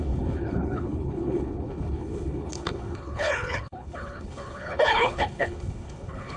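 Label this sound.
rooster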